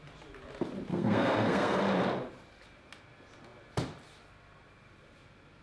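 A man's loud, rasping shout lasting about a second and a half, then a single sharp knock a couple of seconds later.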